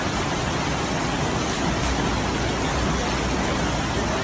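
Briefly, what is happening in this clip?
Torrential rain and fast-flowing floodwater: a steady, even rushing noise with no breaks.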